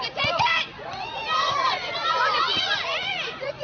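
Several high-pitched voices of spectators and young players shouting and calling out at once across a soccer field, the calls overlapping and growing louder after about a second.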